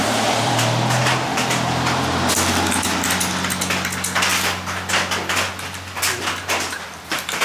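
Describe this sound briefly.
Clicks and knocks from a Hein-Werner porta power hydraulic hand pump as it is worked and handled, with no pressure building.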